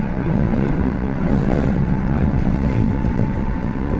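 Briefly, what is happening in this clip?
Inside a Kintetsu electric train with GTO-thyristor inverter control, running between stations: a steady rumble of wheels on rail.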